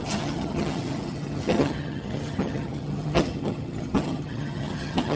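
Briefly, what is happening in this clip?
Passenger train rolling slowly out of the station: a steady rumble with irregular clacks of the wheels over rail joints and points.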